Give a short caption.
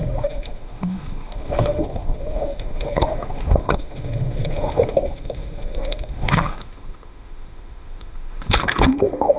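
Sea water gurgling and splashing around a GoPro camera on an open-water swimmer.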